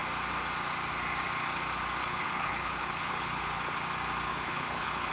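A small engine running steadily at an even speed, a continuous drone that does not change.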